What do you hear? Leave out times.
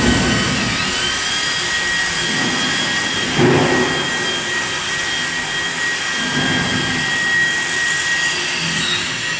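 C0636A bench lathe running: a steady high whine from its motor and spindle drive over a noisy hum.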